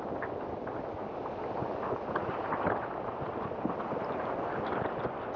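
Tyres of a slowly moving vehicle rolling over a wet, gritty road: a steady rushing noise full of small crackles and pops, with one sharper pop a little after two and a half seconds in.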